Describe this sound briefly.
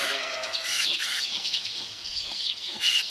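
Sheep bleating in a barn pen.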